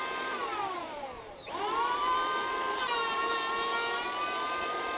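Bosch GHO 6500 electric hand planer's motor whining at full speed, then winding down in pitch for about a second before it is switched back on and spins straight up again. About three seconds in its pitch dips slightly for about a second under load, as the blades cut into the wood, then steadies.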